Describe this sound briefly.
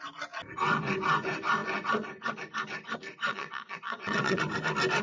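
A steel file rasping on the steel jaws of a pair of pincers held in a vise.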